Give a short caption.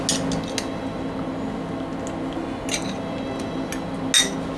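Kitchen utensils clinking and knocking against cookware while raspberries are crushed and mixed into the soufflé base.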